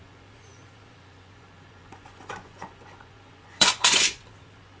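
Metal hand tools clattering against each other in a plastic tool tray, a short loud rattle a little over three seconds in. Before it come a few light clicks of small plastic printer parts being handled on the table.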